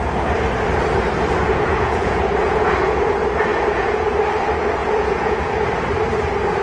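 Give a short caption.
MARTA rail car running between stations, heard from inside the car: a continuous rumble of wheels on rail with a steady hum, slowly getting quieter.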